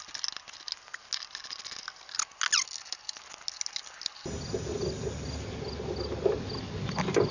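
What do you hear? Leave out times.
Small metal clicks and taps from a socket and screwdriver backing out the screws of an RV water heater's burner assembly.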